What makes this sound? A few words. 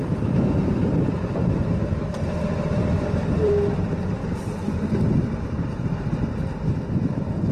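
truck engine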